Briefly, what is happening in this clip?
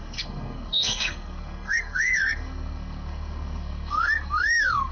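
African grey parrot calling.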